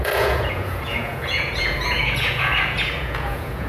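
A single sharp click about a quarter second in, then a small bird chirping repeatedly in the background for about two seconds.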